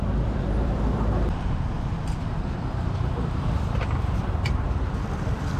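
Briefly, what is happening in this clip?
Steady roadside traffic noise from passing motorbikes and cars, a deep continuous rumble.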